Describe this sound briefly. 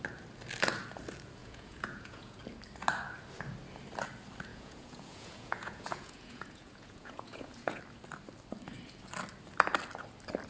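Puppy gnawing a big bone, its teeth cracking and crunching on the bone in irregular sharp snaps.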